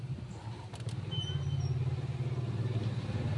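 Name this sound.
diesel engine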